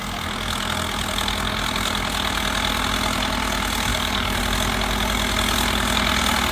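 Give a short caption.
Caterpillar D3 bulldozer's diesel engine running steadily as the dozer pushes dirt with its blade, growing louder as it comes closer.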